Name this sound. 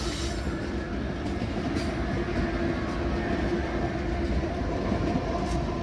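freight train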